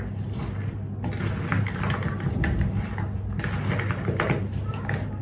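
Kitchen handling sounds: scattered light clicks, knocks and rustles of utensils and dishes over a steady low hum.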